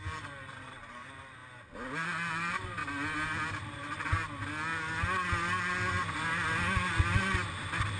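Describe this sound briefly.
Yamaha YZ125's 125 cc single-cylinder two-stroke engine being ridden hard, its revs rising and falling again and again. Frequent short low thumps run through it.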